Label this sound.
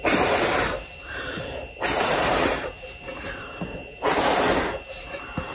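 blowing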